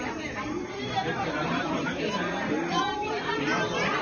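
Several people talking over one another: steady background chatter of overlapping voices.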